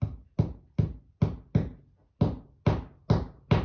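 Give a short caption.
Hand hammer driving a nail into a wall.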